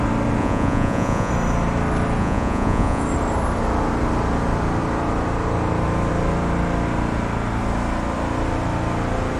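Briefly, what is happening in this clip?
City street traffic: cars running past steadily.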